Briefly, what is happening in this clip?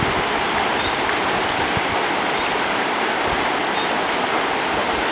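Steady rush of river water running over a broad stretch of shallow rapids, an even, unbroken hiss.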